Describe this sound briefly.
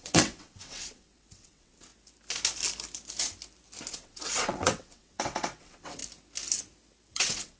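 Handling noises on a wooden workbench: paper and plastic packaging rustling and crinkling, with light knocks as parts and wires are picked up and set down.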